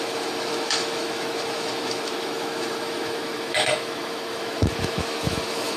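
Pot of noodles simmering on an electric cooktop with a steady fan-like hum and one constant tone. A ladle clinks against the aluminium pot about half a second in and again around three and a half seconds in, followed by a few dull low thumps.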